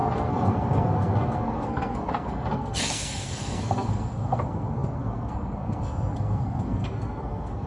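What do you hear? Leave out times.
Miniature ride-on railway train running along its track, a steady rumble with scattered sharp clicks.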